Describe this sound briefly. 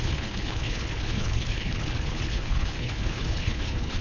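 Heavy rain drumming on a car's windshield and roof, heard from inside the moving car, over a steady low rumble of the car driving on the wet road.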